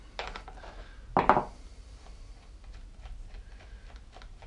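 Workshop handling noise: a small metal hand tool is knocked and set down on the workbench, with two clatters (the second, about one and a half seconds in, the louder), then faint taps of hands on the chainsaw's plastic housing.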